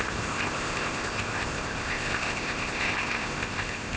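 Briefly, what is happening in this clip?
Steady road noise of a bicycle riding along a dirt road, with a few light clicks scattered through.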